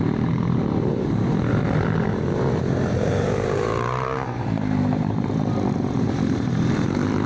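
Several pit bikes' small single-cylinder four-stroke engines revving and shifting as they race, their overlapping engine notes rising and falling. About three and a half seconds in, one engine's pitch rises sharply as a bike passes close.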